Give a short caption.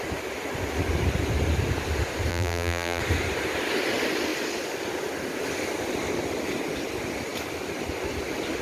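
Surf breaking on a sandy beach, a steady wash that swells and fades, with wind gusting on the microphone.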